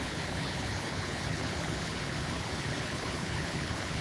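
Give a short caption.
Waterfall pouring down rock into a creek pool, a steady rush of water.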